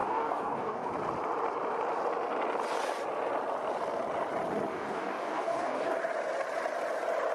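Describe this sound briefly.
Steady rushing road and wind noise of travelling at speed down an asphalt road.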